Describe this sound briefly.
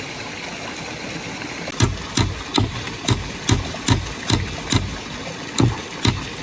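Hand hammer striking at the foot of a wooden fence post.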